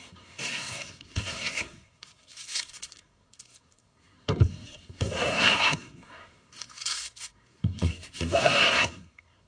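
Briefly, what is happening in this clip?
Record 0311 shoulder plane with a freshly sharpened iron taking shavings along a rebate in a wooden board. It makes repeated short cutting strokes.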